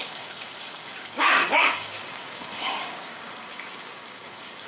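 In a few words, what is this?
puppy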